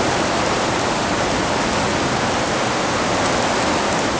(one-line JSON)
{"title": "Innstraße, Innsbruck, Österreich - Blitz&Donner im Waltherpark", "date": "2017-06-06 16:56:00", "description": "Gewitter, Starkregen, vogelweide, waltherpark, st. Nikolaus, mariahilf, innsbruck, stadtpotentiale 2017, bird lab, mapping waltherpark realities, kulturverein vogelweide", "latitude": "47.27", "longitude": "11.39", "altitude": "576", "timezone": "Europe/Vienna"}